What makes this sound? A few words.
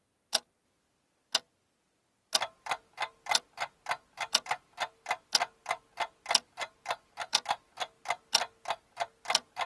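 clock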